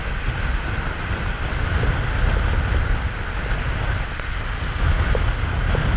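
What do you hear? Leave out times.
Ocean surf breaking and washing over the shallows, with wind rumbling on the microphone.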